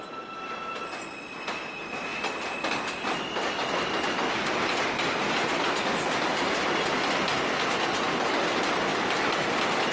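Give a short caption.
New York City subway train of R160 cars pulling through the elevated station.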